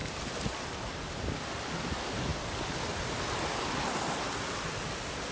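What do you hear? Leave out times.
Low rumble of a car moving slowly over a rough, stony road.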